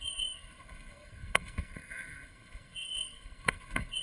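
Sharp knocks and dull thuds from the wearer's movement, picked up by a chest-mounted camera: footfalls and bumps against the camera. Short high bird calls are heard three times.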